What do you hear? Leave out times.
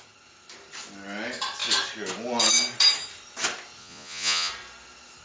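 MIG welding arc crackling and hissing on steel in three runs.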